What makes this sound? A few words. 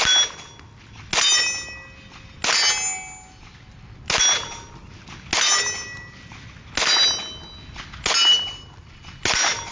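gunshot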